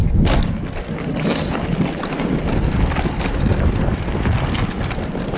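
Mountain bike riding fast down a dirt forest trail, heard from a handlebar camera: wind buffeting the microphone over the rumble of tyres on dirt and dry leaves, with scattered sharp clicks and rattles from the bike.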